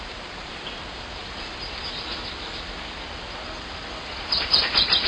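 Outdoor ambience: a steady hiss of background noise, with a quick run of bird chirps near the end.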